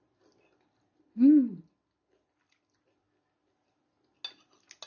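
A woman's short "mmm" of enjoyment while tasting hot food, rising then falling in pitch. Near the end, a few light clicks of a metal spoon against a ceramic plate.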